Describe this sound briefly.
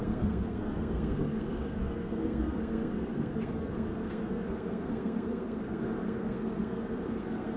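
Cabin noise of an MZK Gorzów line 4 city transit vehicle in motion: a steady running drone.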